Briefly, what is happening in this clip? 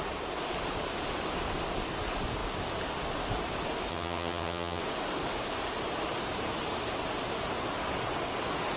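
Fountain jets splashing and falling into a basin: a steady rushing of water.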